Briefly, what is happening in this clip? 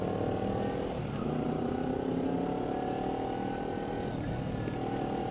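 Sport motorcycle engine pulling through the gears under acceleration, heard from the rider's seat. Its note climbs and drops briefly at each of three upshifts, over steady wind rush on the microphone.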